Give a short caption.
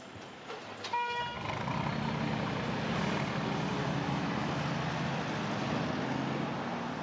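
Street noise with voices.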